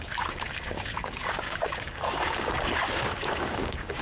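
Shallow pond water splashing and trickling in many small, irregular splashes.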